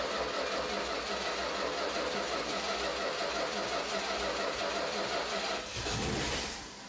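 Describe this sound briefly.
Rebuilt Chrysler 440 big-block V8 cranking and firing on its first start after the rebuild, with a dry fuel system primed by pouring fuel into the carburettor bowls.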